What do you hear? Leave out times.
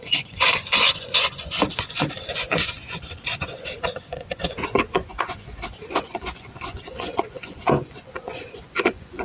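Flat-blade screwdriver turning screws into a wooden rifle stock: faint, irregular scraping and clicking of the blade in the screw slots as they tighten.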